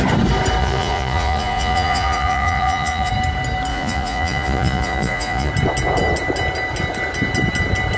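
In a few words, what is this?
level crossing bell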